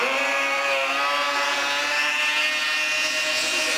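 Racing snowmobile engines at full throttle. The sound comes in suddenly, sweeps up in pitch in the first half second, then holds a steady high-revving drone.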